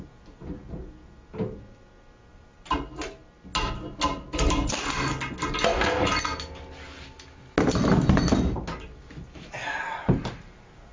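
Metal clanking and clinking as a steel three-jaw gear puller and loose parts are handled and taken off a snowblower's shaft. Scattered knocks come throughout, with two longer, louder stretches of clatter around the middle.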